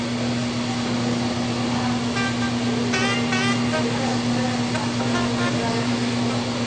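A steady low hum under a haze of background noise, with faint distant voices now and then.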